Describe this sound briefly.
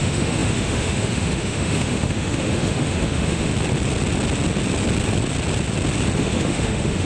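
Tecnam P2002 Sierra ultralight in its climb after take-off: the Rotax 912 engine and propeller running steadily under power, mixed with loud, even airflow rush over the wing-mounted microphone.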